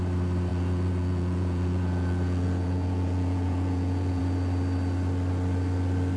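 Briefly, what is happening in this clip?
Light aircraft's piston engine and propeller droning steadily in cruise, heard from inside the cockpit.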